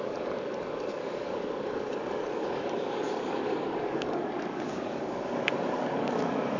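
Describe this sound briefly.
Heavy truck's diesel engine idling steadily.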